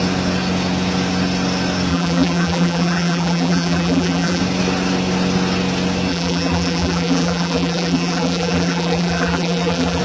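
Steady low mechanical hum with a few unchanging tones, like a machine running; it holds level throughout.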